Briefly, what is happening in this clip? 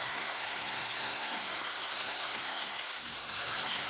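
Shredded vegetables sizzling as they are stir-fried in a non-stick pan, with a spatula knocking and scraping against the pan a few times.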